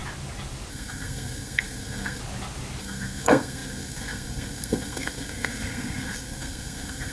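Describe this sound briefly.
Sharp, isolated clicks of a flat hobby blade being pressed through the attachment points of a photo-etched metal fret to free a small part.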